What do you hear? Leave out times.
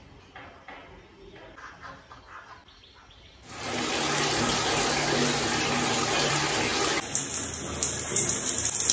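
Handheld shower head spraying water.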